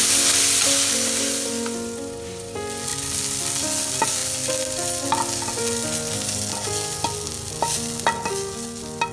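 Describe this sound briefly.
Turkey berries sizzling as they fry with spices in a steel wok, a spatula scraping and clicking against the pan as they are stirred.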